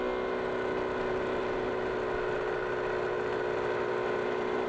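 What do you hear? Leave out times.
Yamaha RD400's air-cooled two-stroke parallel-twin engine running at a steady speed under way.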